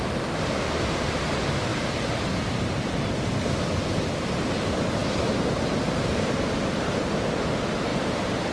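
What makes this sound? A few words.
jet aircraft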